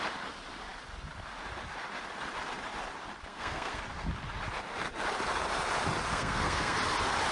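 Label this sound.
wind noise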